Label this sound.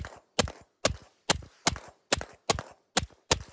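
suppressed rifle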